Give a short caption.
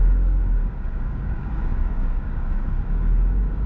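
A car driving on a city road: a steady low rumble of engine and tyre noise, with no distinct events.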